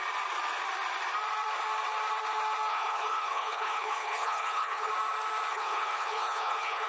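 Stick blender running steadily in thick hot-process soap batter in a large stainless steel pot: a constant motor whine over a churning hiss, its pitch stepping slightly higher about a second in.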